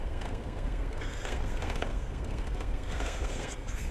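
Motorcycle riding along at a steady speed: the engine runs steadily under a heavy low rumble of wind buffeting the microphone.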